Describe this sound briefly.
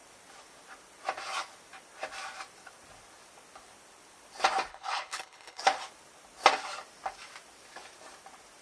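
Kitchen knife cutting a peeled potato on a plastic cutting board: irregular clusters of sharp knocks as the blade hits the board, with short pauses between.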